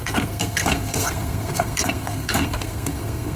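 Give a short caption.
Chopped onions and garlic sizzling as they fry in oil in a pot, stirred with a spatula that clicks and scrapes against the pot again and again.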